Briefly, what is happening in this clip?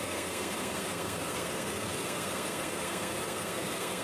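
EZ Path CNC lathe running, its spindle turning a metal disc while a turning tool takes a facing cut: a steady machine whir with cutting noise.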